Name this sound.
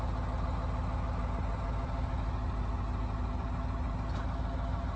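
diesel engine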